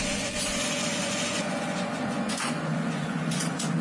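A few light, separate clicks and taps over a steady low hiss.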